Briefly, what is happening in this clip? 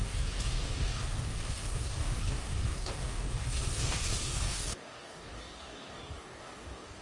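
Diced tomatoes and chopped vegetables sizzling in hot oil in a metal pan over a wood fire, stirred with a spoon that clicks and scrapes against the pan now and then.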